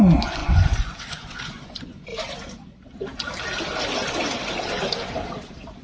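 Spinning reel being cranked to bring in a hooked fish, a steady whirring rush that pauses for about a second near the middle. A brief low thump with a falling tone near the start.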